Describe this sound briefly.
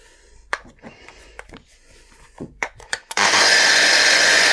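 Angle grinder fitted with a sandpaper backing pad, running at speed and sanding the edges of a 3D-printed plastic part to take off the ridge left by printing.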